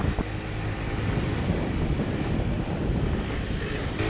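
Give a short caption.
Motor scooter engine running while riding along, with heavy wind noise on the microphone.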